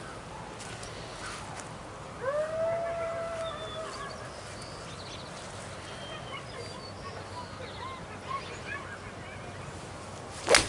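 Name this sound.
golf club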